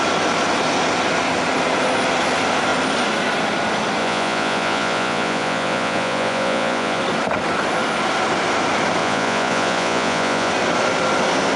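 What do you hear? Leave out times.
Diesel engines of a Volvo EC240C crawler excavator and a Caterpillar wheel loader running steadily, with hydraulic whine, as the excavator loads earth into the loader's bucket.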